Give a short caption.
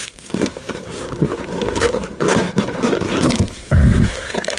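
Plastic shrink-wrap crinkling and tearing as it is pulled off a cardboard trading-card box, in irregular crackles with a few sharp clicks and soft knocks of the box being handled.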